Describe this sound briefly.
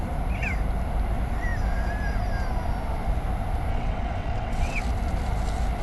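Steady low urban rumble.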